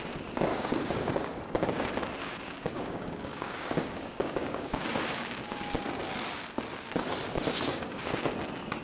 cologne, neusserstrasse, agneskirche, platz - Fireworks on New Year's Eve
Fireworks in the night of New Year's Eve, church bells of St. Agnes, people sharing new years wishes